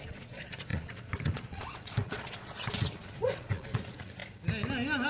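Basketball bouncing on an outdoor concrete court, mixed with players' footsteps: a run of irregular thuds. A man's voice calls out briefly near the end.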